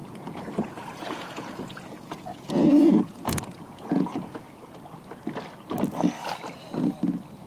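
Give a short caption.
Water lapping and sloshing around a small boat at sea, with irregular swells of sound and a few sharp knocks from handling.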